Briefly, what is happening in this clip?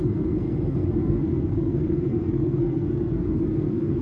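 Steady cabin drone of a Boeing 737-800 climbing out, heard from a window seat over the wing: the hum of its CFM56-7B engines blended with airflow noise.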